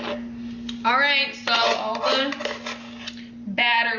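A utensil scraping around a wooden mixing bowl, giving bursts of squeaky, gliding tones from about a second in, over a steady low hum.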